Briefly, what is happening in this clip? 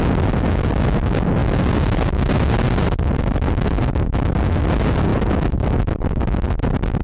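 Wind buffeting the microphone: a loud, steady low rumble with a hiss above it, unbroken throughout.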